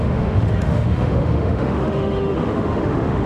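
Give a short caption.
Steady road traffic noise: motor vehicle engines running with a low rumble.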